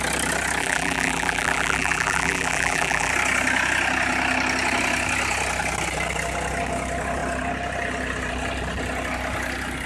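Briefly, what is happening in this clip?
Powertrac Euro 50 tractor's three-cylinder diesel engine running steadily while the tractor pulls a plough.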